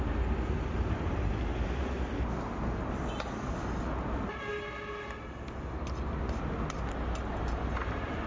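Street traffic rumbling steadily, with a vehicle horn sounding once, briefly, about four and a half seconds in. In the second half a kitchen knife clicks a few times against the cutting board and bones as cooked donkey meat is cut.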